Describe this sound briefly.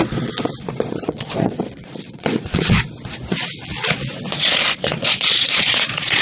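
A cardboard shipping box being torn open by hand: packing tape and its label peeled and ripped from the lid.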